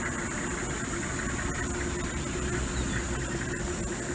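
Safari vehicle's engine idling: a steady low rumble and hum, with a steady high-pitched hiss above it.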